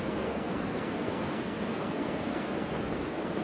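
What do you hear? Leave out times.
Steady rushing noise, even and unbroken like pink noise or distant surf.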